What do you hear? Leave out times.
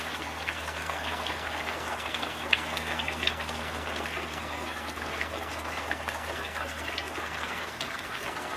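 Steady trickling of running water.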